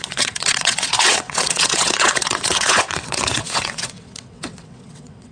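Foil Pokémon booster pack wrapper crinkling and tearing as it is ripped open and the cards are pulled out, stopping about four seconds in.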